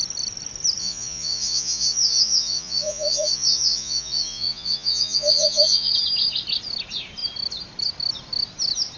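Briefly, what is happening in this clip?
Crickets trill steadily in a fast, even high pulse.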